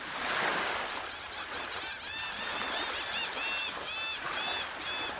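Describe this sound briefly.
Water rushing in slow swells like surf.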